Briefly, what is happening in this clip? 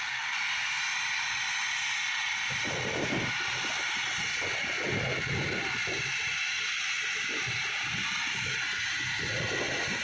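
Helicopter running on the ground with its rotors turning: a loud, steady rush of turbine and rotor noise.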